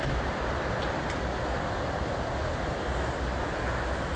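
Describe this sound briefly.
Steady rush of ocean surf breaking on a beach.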